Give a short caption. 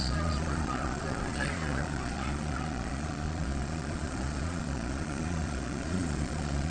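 A steady low rumble with faint voices in the background.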